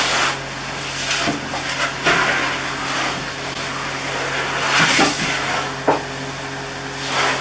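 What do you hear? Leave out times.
Loaves and a wooden peel being worked at the mouth of a brick wood-fired bread oven.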